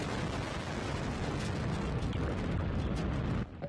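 Antares 230 rocket's first stage, two RD-181 kerosene-oxygen engines, at liftoff: a loud, crackling roar that cuts off suddenly about three and a half seconds in.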